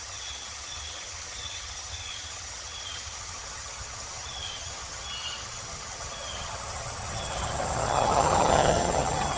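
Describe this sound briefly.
Insects buzzing steadily at a high pitch.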